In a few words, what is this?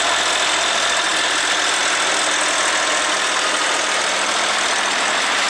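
tractor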